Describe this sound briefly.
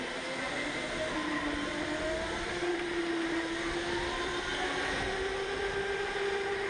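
Electric go-kart's motor whining, its pitch rising and falling again and again as the kart speeds up and slows for corners, over a steady low rumble from the kart on the concrete track.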